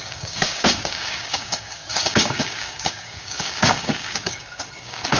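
Bundles of rice stalks beaten by hand against a wooden threshing stand to knock the grain loose: four sharp whacks about a second and a half apart. Lighter knocks in between come from bamboo sticks beating rice stalks on a tarp.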